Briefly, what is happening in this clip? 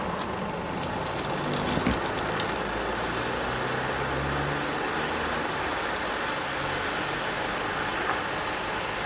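Road traffic at an intersection: a steady hum of car engines and tyres.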